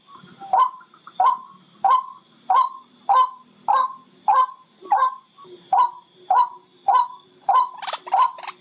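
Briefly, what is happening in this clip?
Barred rail (tikling) calling.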